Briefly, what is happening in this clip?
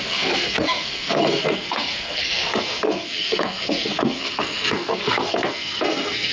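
Plastic radiator fan shroud being worked into place in a truck's engine bay: irregular knocks, clunks and rattles of plastic against the radiator and its mounts, over a steady hiss.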